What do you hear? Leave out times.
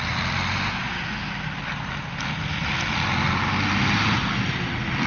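Tractor engine running steadily under a hiss, growing gradually louder.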